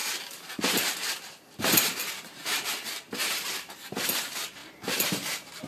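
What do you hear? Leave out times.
Trampoline being bounced on: the mat and its metal springs sounding with each landing in a steady rhythm.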